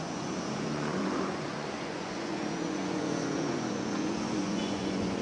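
Steady engine drone of passing motor traffic, a low hum with a few held pitches that swells slightly about half a second in and again later.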